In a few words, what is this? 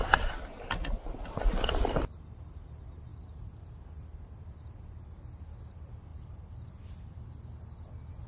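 insects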